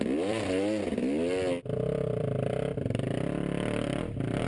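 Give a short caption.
Dirt bike engines on a steep rocky trail climb, first heard up close, revving up and down repeatedly under constant throttle changes.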